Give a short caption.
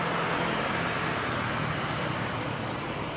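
Airbus A320-216's CFM56 jet engines at takeoff thrust during the takeoff roll.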